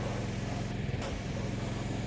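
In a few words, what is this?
small engine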